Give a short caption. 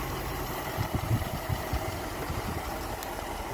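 Range Rover Sport's 4.4 V8 turbo diesel idling steadily, a low even hum.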